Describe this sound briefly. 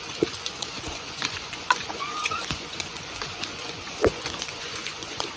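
Scattered light taps and clicks.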